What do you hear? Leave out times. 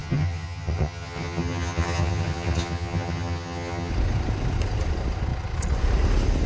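Mitsubishi Pajero's 4M41 3.2-litre turbodiesel four-cylinder running as a steady low rumble while the SUV creeps forward through deep snow, towing a snowbound trailer on straps.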